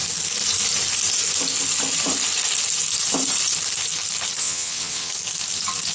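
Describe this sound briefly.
Spice-stuffed mackerel shallow-frying in hot oil in a nonstick frying pan: a steady sizzle with scattered sharper crackles of spitting oil.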